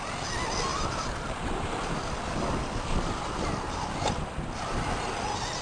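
Steady wind rumble on the microphone over the wash of surf, with one sharp click a little over four seconds in.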